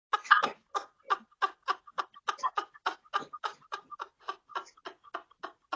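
Men laughing hard in a quick run of short 'ha' bursts, about four a second, starting about half a second in after dead silence.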